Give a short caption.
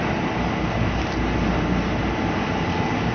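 Steady hum of factory machinery running, with a faint constant whine over a low rumble and a few faint clicks.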